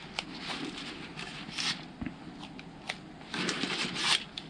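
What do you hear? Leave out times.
RTP tennis overgrip being wound around a racket handle, pulled slightly taut: faint rustling and many small scratchy ticks as the tape stretches and rubs under the fingers.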